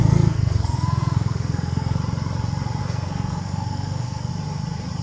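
A motor vehicle's engine running with an even, pulsing low rumble, loudest in the first half-second and then fading away steadily.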